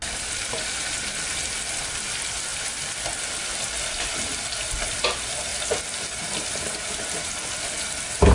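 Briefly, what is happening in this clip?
Sliced onions sizzling as they fry in hot oil in a saucepan.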